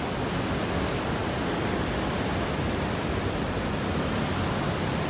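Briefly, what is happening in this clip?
Steady rush of ocean surf breaking on rocks, mixed with a waterfall spilling down the cliff.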